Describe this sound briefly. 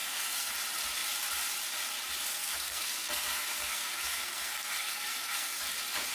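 Chicken pieces sizzling steadily in hot oil in a nonstick wok while being stirred with a spatula, with a couple of light scrapes of the spatula against the pan.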